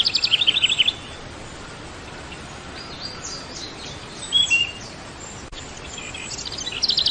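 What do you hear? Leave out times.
Cockatiels chirping in quick runs of short high notes.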